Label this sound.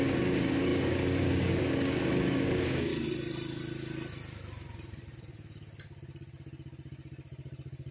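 lawn mower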